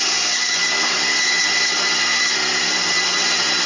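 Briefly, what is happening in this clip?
Craftsman benchtop band saw running and cutting through a block of wood: a steady motor hum with a continuous cutting noise.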